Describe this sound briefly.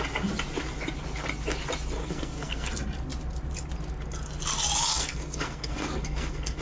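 Close-miked eating: a person biting into and chewing a mouthful of spicy fish-cake tteokbokki with stretchy melted cheese.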